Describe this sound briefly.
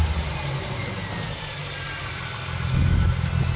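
2002 Chrysler Prowler's 3.5-litre 24-valve V6 being started.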